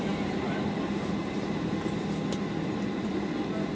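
Steady cabin noise inside a Boeing 737-800 on the ground after landing: an even low rumble with a faint steady whine above it.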